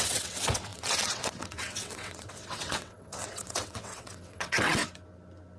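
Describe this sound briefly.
Plastic delivery bag crinkling and rustling, and plastic takeout food containers being handled and opened, with scattered sharp crackles and clatters.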